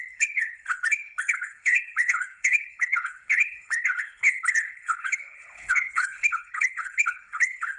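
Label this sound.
bulbul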